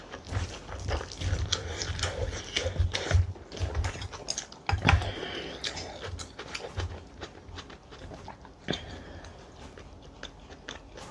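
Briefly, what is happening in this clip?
Close-up chewing, biting and mouth sounds of a person eating rice with fermented soybean stew and kimchi, punctuated by small clicks from the spoon and chopsticks.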